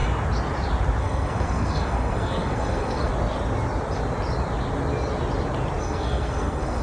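Outdoor garden ambience: small birds chirping faintly here and there over a steady low rumble.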